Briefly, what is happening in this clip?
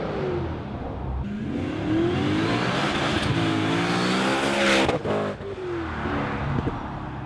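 Supercharged BMW E92 M3 S65 V8 with a Megan Racing cat-delete exhaust, revved over and over.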